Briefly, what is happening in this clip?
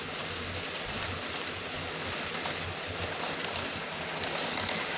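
HO scale model freight train, double-headed EF66 and EH200 electric locomotives pulling Koki 104 container wagons, running on KATO Unitrack: a steady hiss of wheels and motors with fine rapid clicking over the rail joints.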